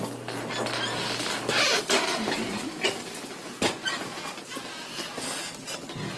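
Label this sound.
hospital bed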